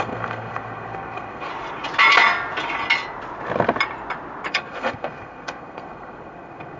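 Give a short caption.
Steel parts of an engine hoist being handled: a single click.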